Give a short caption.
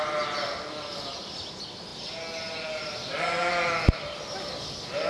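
A flock of sheep and lambs bleating, many overlapping calls one after another.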